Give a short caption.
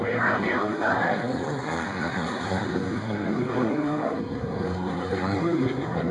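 Several figure-8 race cars (stripped street sedans) running and revving around a dirt track, their engines overlapping at different pitches.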